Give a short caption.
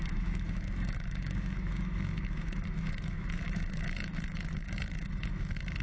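BMW R1200GS motorcycle under way, its boxer-twin engine running steadily at an even level.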